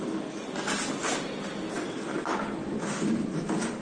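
Printed paper pictures being handled against a chart board: a few short rustles and light taps as one picture is pressed onto the board and another is pulled off.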